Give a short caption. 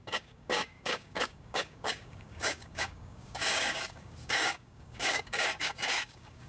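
Repeated scraping strokes of a flat shovel along the concrete edge of a sidewalk, clearing packed dirt and overgrown grass.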